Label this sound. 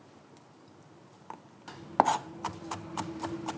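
knife chopping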